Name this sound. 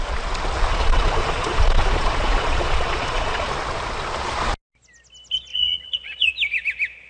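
stream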